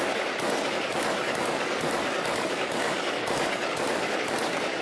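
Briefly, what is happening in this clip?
Gunfire.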